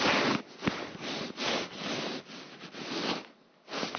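Scratchy rubbing and rustling in about six short bouts: hand and clothing handling noise while a crappie is unhooked.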